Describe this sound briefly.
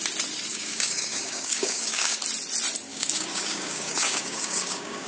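Plastic packaging crinkling and rustling as it is handled: a clear plastic bag is pulled open and black plastic wrap is unwound from a boxed-up concrete hole saw bit by hand, with irregular crackles throughout.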